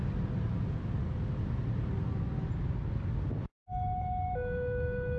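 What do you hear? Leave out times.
Road traffic, mostly motorcycles, passing a railway level crossing.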